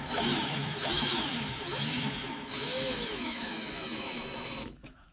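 A cordless drill forces a screw into a hole in the battery box's metal top rail that does not line up. The motor whines and its pitch dips and rises as it labours under load, then it stops about four and a half seconds in.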